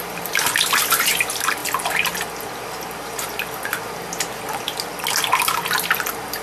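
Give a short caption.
Water dripping and splashing into a stainless steel bowl as wet pieces of pufferfish are lifted and handled over it, in irregular bursts of drips and small splashes.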